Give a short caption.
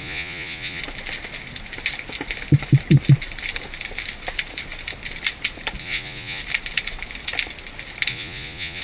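Underwater ambience heard through a camera housing: a steady crackle of small scattered clicks.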